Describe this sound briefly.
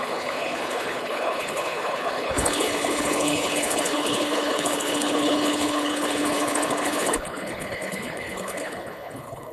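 Moulinex electric hand mixer running, its beaters whipping eggs and sugar in a glass bowl until they increase in volume.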